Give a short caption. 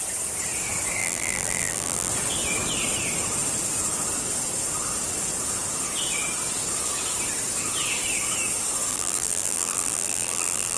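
Tropical jungle ambience: a steady, high insect chorus.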